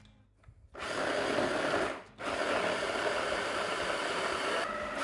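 Electric chopper, a hand-blender motor on a chopper bowl, running and grinding breadcrumbs, cheese, zucchini and basil into a crumb filling: a short burst of about a second, a brief stop, then a longer steady run.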